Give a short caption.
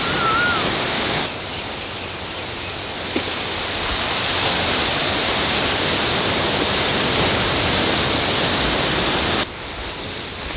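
Ocean surf: waves breaking and washing in a steady rushing noise, with wind buffeting the microphone now and then.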